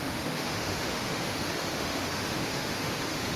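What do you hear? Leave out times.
Rushing water: a loud, steady hiss with no pauses or changes, like a river rapid or waterfall.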